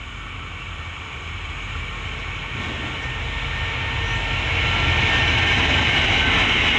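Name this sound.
train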